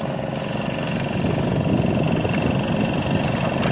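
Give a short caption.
Fishing boat's engine running steadily under a rushing background.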